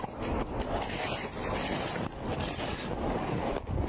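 Close-miked crunching of packed snow being bitten off a snowball and chewed: a dense, continuous run of crisp crunches.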